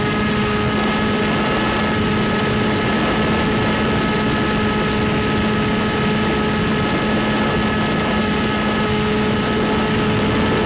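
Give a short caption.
Electric motor and propeller of an AXN Floater Jet RC foam plane running steadily in flight, a constant whine with wind rush, heard through the plane's onboard camera microphone.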